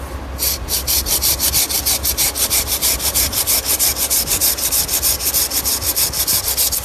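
Curved hand pruning saw cutting through a tree branch stub at the trunk in fast, even strokes. It starts about half a second in and stops just before the end. This is the final collar cut, made at the thin spot where the branch meets the trunk after the branch's weight has been taken off.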